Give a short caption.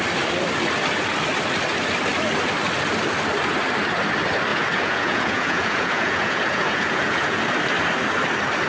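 Steady rush of flowing water in a rocky stream bed, even and unbroken throughout.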